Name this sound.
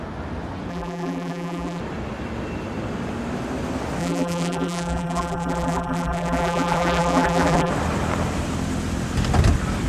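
car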